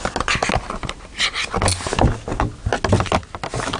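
Handling noise: irregular clicks and knocks as iPod Touch cases and the iPod are picked up, turned over and set down close to the microphone.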